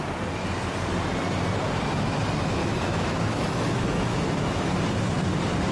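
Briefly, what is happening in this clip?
Steady road noise of city traffic and a moving sightseeing bus's engine, heard from the bus's upper deck.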